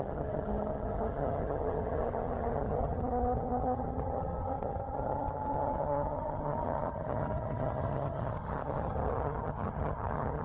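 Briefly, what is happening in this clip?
BMW M5 E61's 5.0-litre V10 on its standard rear exhaust boxes, under way.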